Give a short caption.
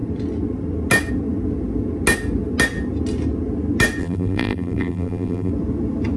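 Dog's head hammer striking hot leaf-spring steel on an anvil: six heavy blows at an uneven pace, each with a short metallic ring from the anvil.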